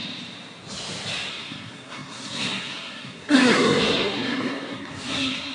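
Taekwondo students' sharp hissed breath exhalations, made in unison with each technique of a pattern, coming about once a second and echoing in a hall. About three and a half seconds in comes a louder, voiced shout.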